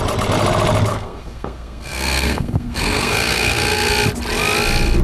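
Juki industrial sewing machine stitching fabric around welt cording with a cording foot, running fast in several spells with short pauses between them.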